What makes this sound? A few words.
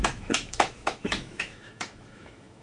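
hands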